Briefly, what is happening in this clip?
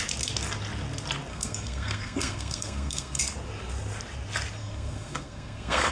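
Someone eating: chewing, with light clicks of utensils against dishes, over a low steady hum.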